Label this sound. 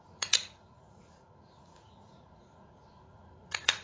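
spoon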